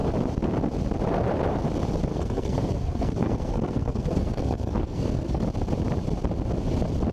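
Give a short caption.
Freefall wind rushing over a skydiver's camera microphone: a loud, steady roar of wind noise, heaviest in the low end.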